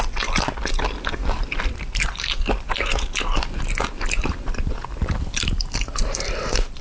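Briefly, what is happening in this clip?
Close-miked biting, chewing and crunching of braised chicken feet in spicy sauce, a steady run of irregular crackling clicks.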